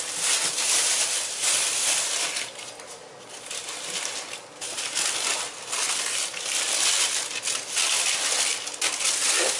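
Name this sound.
sandwich wrapper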